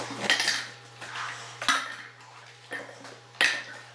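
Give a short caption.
A dog eating softened kibble from a metal bowl: irregular clinks and scrapes of its teeth and tongue against the bowl, with a few louder knocks.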